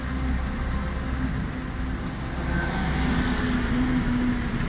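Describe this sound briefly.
A side-loading garbage truck's diesel engine runs steadily at the curb.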